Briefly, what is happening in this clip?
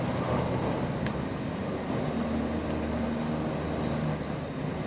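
Heavy machinery running steadily.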